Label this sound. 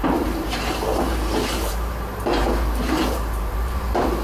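ladle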